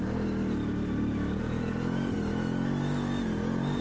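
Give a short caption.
CFMoto 1000 ATV's V-twin engine running while riding on a trail.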